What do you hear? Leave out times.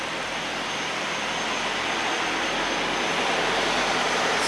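Steady engine noise from idling vehicles.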